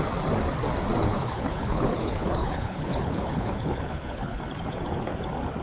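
Wind rushing over an action camera's microphone, with tyre noise on asphalt, as a bicycle coasts fast downhill; the rush eases gradually.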